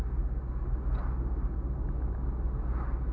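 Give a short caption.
A car's engine and tyre noise heard from inside the cabin while driving through town streets.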